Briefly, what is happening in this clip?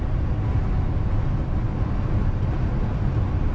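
DAF XF truck driving on the road: a steady low rumble of engine and tyres.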